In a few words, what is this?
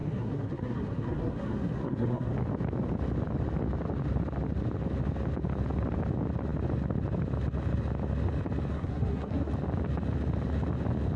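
motorcycle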